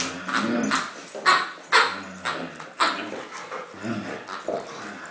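Irish setter making short vocal play noises while tugging at a plush toy duck, in a string of brief sounds roughly a second apart.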